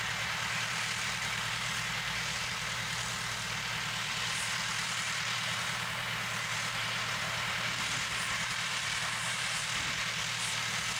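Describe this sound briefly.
Case MX 100 tractor's diesel engine idling steadily, with an even hiss over it.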